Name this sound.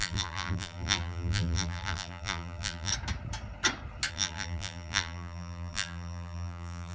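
tractor engine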